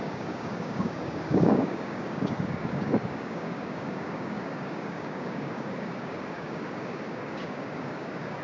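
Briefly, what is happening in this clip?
Steady ocean surf breaking on a wide sandy beach, mixed with wind blowing over the microphone.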